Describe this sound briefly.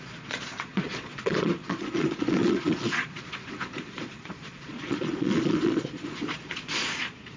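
Welsh corgi nosing and tipping a stacked plastic box on a wooden floor: scattered knocks and scrapes of the plastic against the floor, with the dog sniffing and panting.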